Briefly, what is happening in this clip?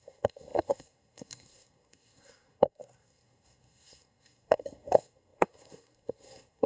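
ASMR tapping: a string of irregular, close-up taps and knocks on homemade craft fidget toys, with some scratchy rustling in between.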